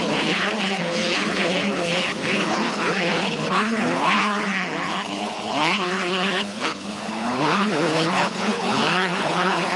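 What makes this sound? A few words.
motocross bikes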